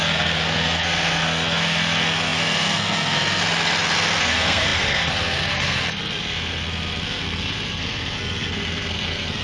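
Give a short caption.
John Deere tractor engine running steadily under load while pulling a moldboard plow through the field.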